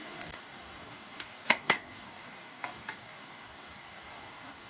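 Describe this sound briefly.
Chopped onions sizzling as they fry in a pan, with a metal spoon clicking and scraping against the bowl and pan as they are tipped in and stirred.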